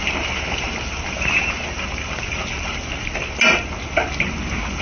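Spatula stirring chicken and potatoes in a simmering sauce in a frying pan, over a faint steady bubbling hiss. About three and a half seconds in, the spatula gives one sharp clack against the pan, then a couple of lighter taps.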